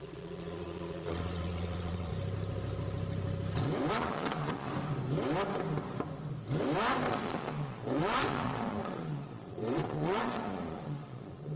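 Lamborghini Huracán Performante's 5.2-litre V10 on its factory exhaust. It idles steadily just after starting, then from about three and a half seconds in it is revved in a series of about five throttle blips, each climbing and falling back.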